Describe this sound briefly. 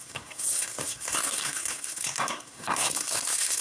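Clear plastic shrink-wrap being pulled and peeled off a phone box, crinkling.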